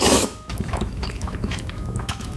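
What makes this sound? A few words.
eating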